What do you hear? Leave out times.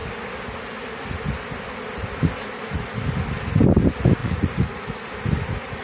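A swarm of honey bees buzzing with a steady, dense hum as the settled swarm walks into a hive box.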